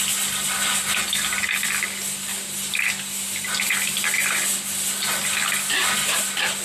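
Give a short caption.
A metal spoon pressing and scraping grated tomato pulp against a plastic mesh sieve, with irregular wet clicks and scrapes as the juice is strained out.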